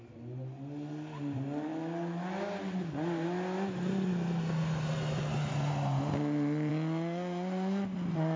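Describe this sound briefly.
Peugeot 106 N2 rally car's four-cylinder petrol engine worked hard on a special stage. The revs climb repeatedly and fall sharply at each gear change or lift, several times.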